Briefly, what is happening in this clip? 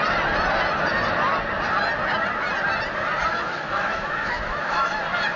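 A flock of Canada geese honking continuously, many calls overlapping.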